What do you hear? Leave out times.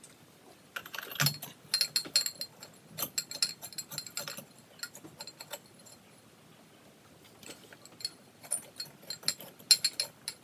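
Light, irregular clinks and small rattles of glass and metal as a frosted glass shade is handled and fitted on a ceiling fan's light-kit socket cup, some clinks ringing briefly.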